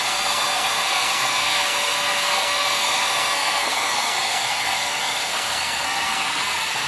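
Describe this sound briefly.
A 1500-watt Chicago Electric heat gun blowing hot air in a steady rush, held close to an aluminum Ruger 10/22 receiver to heat it so it expands more than the steel barrel and lets the barrel lift out.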